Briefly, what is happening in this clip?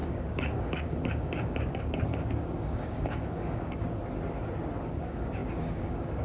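Apple Pencil 2 with an Elecom replacement nib scratching and tapping across a paper-like screen protector on an iPad, in runs of quick short painting strokes. Faint, over a low steady room hum.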